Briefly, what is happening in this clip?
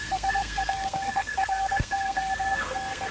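Morse code on a radio telegraphy receiver: a single steady beep tone keyed on and off in short and long signals.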